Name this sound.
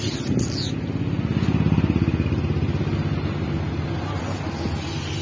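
plastic film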